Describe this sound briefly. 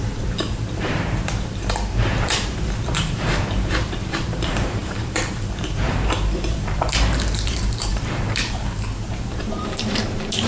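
Close-miked chewing of chickpea curry and fried bread.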